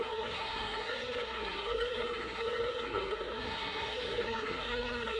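Warbling drone of several pitched tones over a low hiss, wobbling up and down in pitch about once a second. A lower tone comes in briefly about two-thirds through, and the pitch steps up near the end.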